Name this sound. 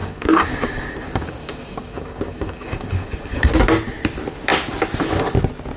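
laptop cover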